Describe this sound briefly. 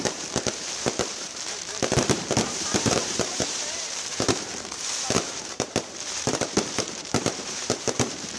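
Aerial fireworks bursting in rapid succession: a dense run of sharp pops and bangs over a steady high crackle.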